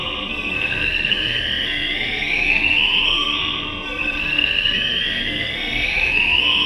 A fire alarm rings in an underground car park, causing an hurly-burly.
Maastricht, Netherlands, 20 October 2018, 16:30